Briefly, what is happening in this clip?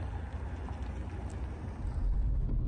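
2019 Ram 1500 Laramie pickup idling steadily after a remote start, a low even hum.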